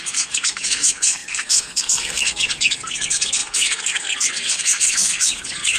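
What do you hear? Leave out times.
A flock of budgerigars chirping and warbling at once, a dense, unbroken high-pitched chatter from many birds.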